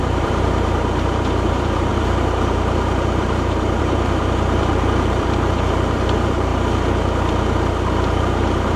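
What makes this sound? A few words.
tractor engine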